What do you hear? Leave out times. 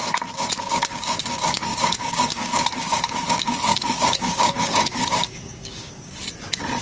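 Fennel seeds being ground on a stone slab (shil-nora) with a hand-held grinding stone.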